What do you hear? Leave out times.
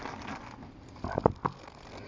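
Small parts and heat-shrink tubing being handled by hand.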